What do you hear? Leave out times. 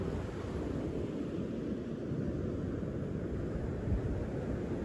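Surf breaking on the shore with wind buffeting the microphone: a steady low rumbling wash that swells and eases.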